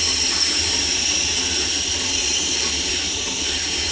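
A whetstone rubbed against a second stone to smooth its surface for a finer finish: a steady, hissing scrape.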